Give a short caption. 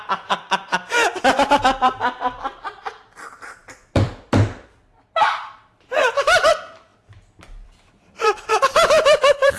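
A man laughing hard in long runs of rapid pulses, broken by pauses for breath.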